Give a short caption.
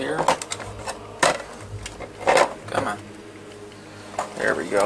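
Hard plastic toy starfighter and clear acrylic display stand being handled and set down on a wooden tabletop: a quick run of clicks, taps and scrapes.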